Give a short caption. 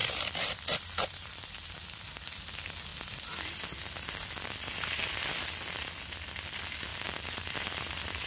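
Whole climbing perch sizzling as they shallow-fry in hot oil in a flat black iron pan, with a metal spatula scraping and clicking on the pan as the fish are turned.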